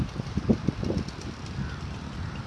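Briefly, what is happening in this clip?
Wind buffeting a phone microphone.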